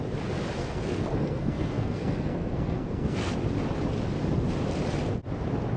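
Wind buffeting the microphone over choppy open water, with the wash of waves. A few short hissing surges come and go, and the sound briefly cuts out for an instant near the end.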